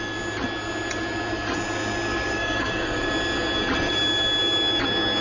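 Anet A8 Plus 3D printer running a print: a steady whine from its stepper motors over fan noise, with a few faint ticks.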